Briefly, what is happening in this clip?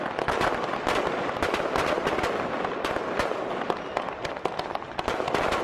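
Fireworks display: a dense, unbroken string of bangs and crackles as aerial shells and stars burst one after another.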